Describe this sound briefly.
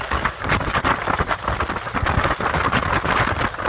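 Wind buffeting the microphone in uneven gusts over the rush of water past the hull of a small yacht under way.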